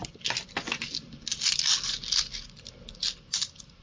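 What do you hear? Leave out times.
A paper coin-roll wrapper holding 2-euro coins being torn open and peeled off by hand: crinkling and ripping paper with scattered sharp clicks.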